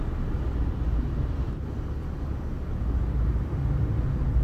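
Steady low rumble of background noise with no distinct events in it.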